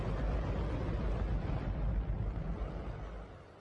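A hydrogen-oxygen rocket engine firing on a test stand: a steady, very loud, deep rumbling noise that fades away near the end.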